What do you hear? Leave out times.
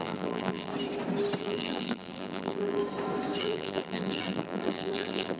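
Steam-hauled passenger train heard from an open carriage window: a steady rhythmic clatter of the wheels over the rail joints.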